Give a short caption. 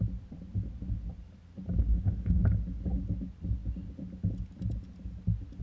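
Water lapping against a plastic kayak hull, an uneven low rumble, with scattered knocks and clicks from the rod, reel and landing net being handled as a fish is reeled in and netted.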